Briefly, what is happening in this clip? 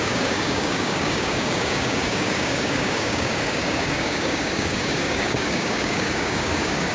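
Steady rush of water cascading over rock ledges in a small waterfall.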